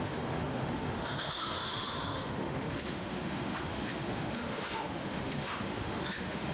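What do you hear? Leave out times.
Restaurant kitchen at work: a steady rushing hiss, such as water or frying, with scattered clinks of glass and dishes.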